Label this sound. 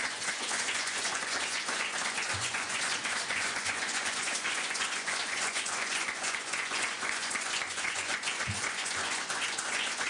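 applause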